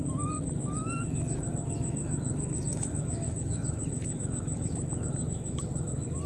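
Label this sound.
animal calls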